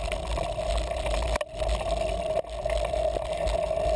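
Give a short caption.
A mountain bike riding over a dirt singletrack, heard through a bike-mounted action camera: a steady rumble of trail vibration and wind on the camera housing, with rattling. A constant mid-pitched hum runs through it.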